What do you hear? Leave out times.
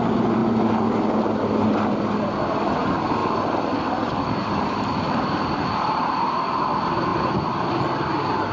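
Westland Wildcat helicopter flying a display, its rotors and twin turboshaft engines giving a steady, continuous noise with a thin high whine above it.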